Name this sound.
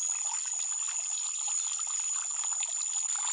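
water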